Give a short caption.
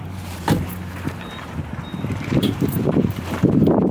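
Outdoor parking-lot sound.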